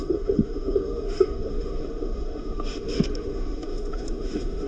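Steady low rush of flowing river water from a nearby waterfall, with a few faint knocks.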